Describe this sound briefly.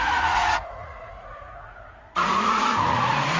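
BMW coupes drifting: tyres squealing while the engines rev up again and again in rising sweeps.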